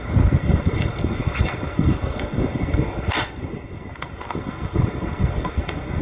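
Toy blaster pistol firing once with a single sharp pop about halfway through, with a few fainter plastic clicks and handling rustle around it.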